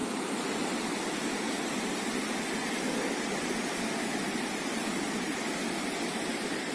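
Steady rush of turbulent floodwater pouring out through a river dam's open sluice gates and churning in the channel below, with the dam discharging high water.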